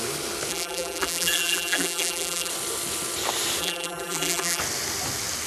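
Onions frying in salmon fat in a frying pan: a steady sizzle, with a few light clicks and a brief high whistle-like tone about a second in.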